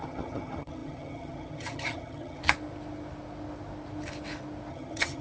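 Kitchen knife chopping pineapple on a bamboo cutting board: about eight scattered knocks of the blade against the board, the sharpest about two and a half seconds in. Under them runs the steady hum of a washing machine.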